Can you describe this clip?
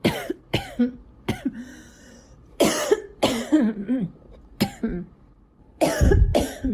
coughing on coffee
Right before recording a long, spooky exhale into my coffee cup, a little bit of coffee went down the wrong tube... but I'm okay :)
coughing, hack, hacking